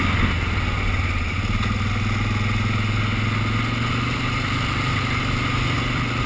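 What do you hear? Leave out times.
ATV (quad) engine running steadily while the quad rolls over a gravel track, its engine note shifting a few times.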